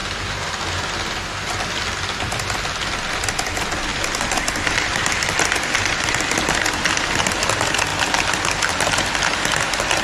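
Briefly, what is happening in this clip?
HO-scale Twilight Express model train rolling past close by on KATO Unitrack.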